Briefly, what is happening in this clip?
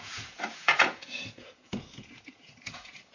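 A cardboard carton of cream being cut open and handled.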